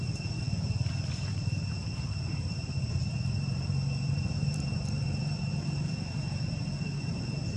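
Steady outdoor background: a constant low rumble with a thin, unchanging high-pitched insect drone above it.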